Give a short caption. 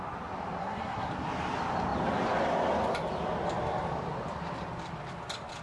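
Scattered light knocks and clicks of a leather rifle scabbard being fitted and bolted against a motorcycle's front fork.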